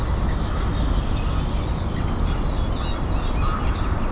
06:00 Berlin Buch, Lietzengraben - wetland ambience